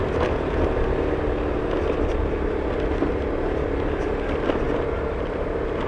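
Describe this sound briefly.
A vehicle driving along a rough road: steady engine and road noise with a low rumble and scattered faint ticks.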